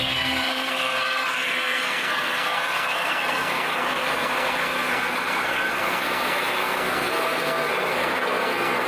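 Lucas Mill swing-blade portable sawmill running, its small engine held steady under load as the circular blade cuts along a log.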